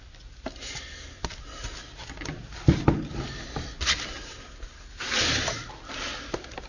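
Handling noise of a black HDPE plastic panel with a switch panel mounted on it: light clicks, a sharp knock about two and a half seconds in as it is set down on the wooden workbench, then scraping and rubbing as it is slid and repositioned.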